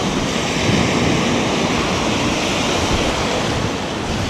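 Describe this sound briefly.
Small Atlantic surf breaking and washing up a sandy beach, with wind buffeting the microphone.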